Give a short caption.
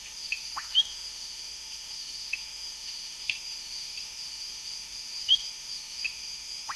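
Night chorus of frogs and insects.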